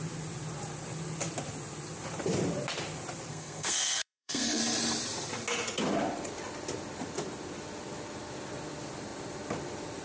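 Blow molding machine running with a steady low hum and scattered clicks and knocks. About four seconds in comes a loud burst of hissing, broken by a moment of silence, which then resumes and dies away over the next two seconds.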